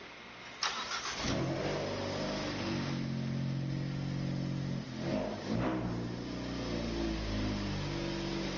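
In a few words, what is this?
car engine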